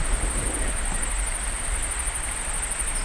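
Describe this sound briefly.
A steady, high-pitched chorus of insects, over wind rumbling on the microphone.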